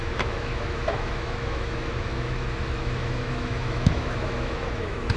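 Steady hum and noise of an indoor sports hall, with a sharp thump about three and a half seconds in and a fainter knock near the end.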